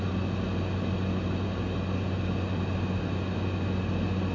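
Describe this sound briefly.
Cabin drone of a small propeller plane in level cruise: a steady low hum from the engine and propeller over rushing air noise, unchanging throughout.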